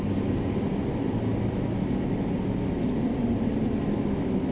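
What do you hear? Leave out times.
Interior drone of a Scania K230UB city bus under way: its Scania DC9 diesel engine and ZF automatic gearbox running steadily, with road and body noise and a few light clicks.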